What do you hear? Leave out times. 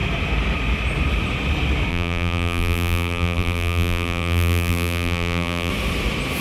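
Washington Metro railcar running through an underground station.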